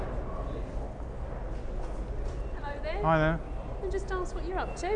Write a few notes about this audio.
One of the consequences of the war on terror and resulting security paranoia as it effected recordists, photographers, film makers and even some tourists in the UK. This law was repealed in 2010 after it had been declared a breach of human rights by the European Court of Human Rights. Today recording in London is being restricted by the increasing privatisation of what was once public space and one has to deal with security guards of buildings and other premises.